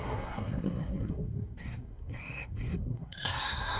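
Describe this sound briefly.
Electric motor and gearbox of a 1/10-scale RC4WD Trail Finder 2 radio-controlled truck whining as it drives over gravel.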